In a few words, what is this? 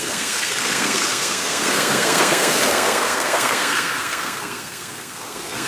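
surf noise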